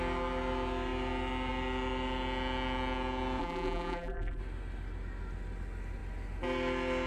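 Ship's horn sounding two long, steady blasts: the first ends about four seconds in, and the second starts about two seconds later. Each blast is a deep tone of several pitches sounding together, over a low engine rumble.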